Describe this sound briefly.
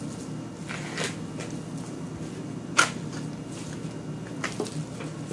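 Hands kneading and squeezing a soft mashed-potato dough on a tray.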